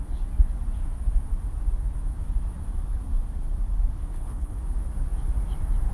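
Low, steady rumbling ambience with a steady high-pitched hiss or chirring above it and no clear events.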